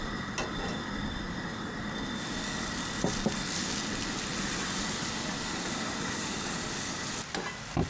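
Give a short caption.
Food sizzling in a frying pan on a Camp Chef Everest two-burner propane camp stove.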